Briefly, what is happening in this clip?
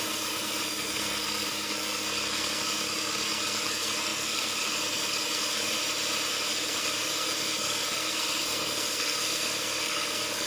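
Engine-driven band sawmill running steadily while its blade cuts lengthwise through a heavy log: the even engine note under a continuous high hiss of the saw in the wood.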